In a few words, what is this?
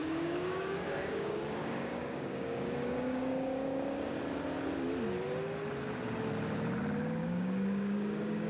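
car engine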